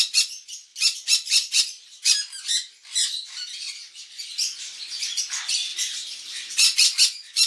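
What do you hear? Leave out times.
Green-cheeked conures squawking: loud, harsh, high-pitched calls given in quick rapid-fire bursts, one volley after another with short pauses between.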